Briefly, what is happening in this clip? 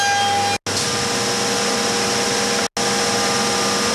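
Hauncher notching machine running with a steady, many-toned hum from its motor and cutter heads while a stack of beehive box boards is fed in.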